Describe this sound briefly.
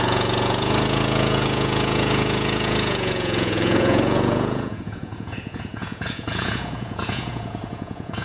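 A riding lawn mower's engine running hard at high, steady revs while it ploughs through a muddy puddle.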